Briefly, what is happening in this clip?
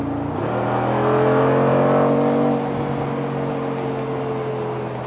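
Twin-turbo 4.0-litre V8 of a 2019 Mercedes-AMG G63, heard from inside the cabin: cruising steadily.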